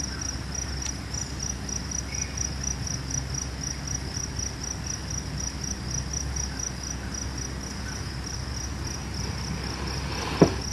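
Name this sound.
cricket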